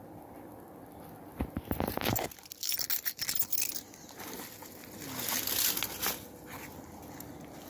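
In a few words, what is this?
scraping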